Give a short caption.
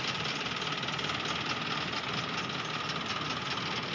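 Machine van's engine running steadily, a fast, even clatter.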